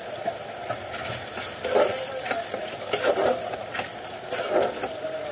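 Metal spatula stirring thick beef curry in a karahi pan, a few scraping strokes between about one and a half and four and a half seconds in, over the soft bubbling of the simmering gravy.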